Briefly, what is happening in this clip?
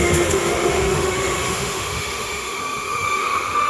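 Stuttgart S-Bahn electric multiple unit accelerating out of the station: its electric traction motors whine in several tones that rise steadily in pitch, over the rumble of wheels on the rails.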